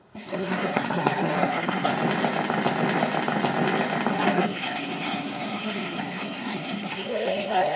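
Surface noise of a shellac 78 rpm record under a 3 mil stylus: steady crackle and hiss as the needle runs in the lead-in groove, starting about half a second in when the needle touches down. Near the end the early-1930s jazz dance-band recording begins over the crackle.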